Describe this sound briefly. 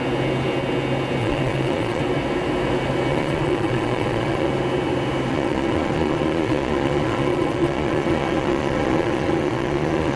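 Jet engine noise heard inside the cabin of a McDonnell Douglas DC-9-51 on its takeoff roll.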